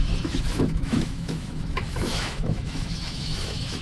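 Wind buffeting the microphone in a steady low rumble, with a few short scratchy sounds in the middle.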